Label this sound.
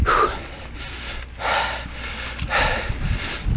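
breathing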